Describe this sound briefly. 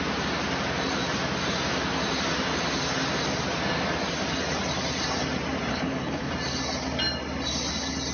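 Freight train led by GE diesel locomotives approaching and passing close by: engines running with a steady low drone over the rumble of wheels on rail.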